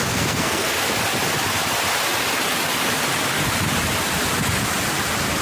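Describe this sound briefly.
Steady rush of a mountain stream running over rocks.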